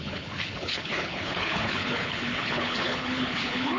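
Light, scattered clicks and rustles of hands working potting compost around a coconut bonsai in its pot, with a faint steady hum that comes in about two-thirds of the way through.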